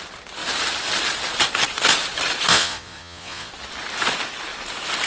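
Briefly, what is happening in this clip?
Rustling and crackling with a few scattered sharp snaps or knocks.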